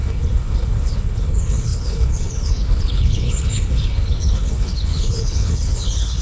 Urnenhain, Parkfriedhof Neukölln, Berlin, Deutschland - cemetery, spring ambience
morning ambience in spring at cemetery Parkfriedhof
(Sony PCM D50, DPA4060)